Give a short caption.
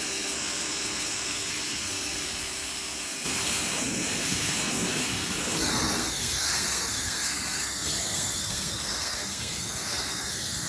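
Pressure washer jet spraying water against an RV's body, a steady hiss of water striking the panels during the rinse-down.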